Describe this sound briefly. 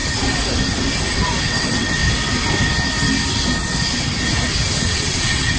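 Passenger train running through a station, heard from on board: a steady rumble of wheels on the track, with a thin, steady high-pitched whine over it.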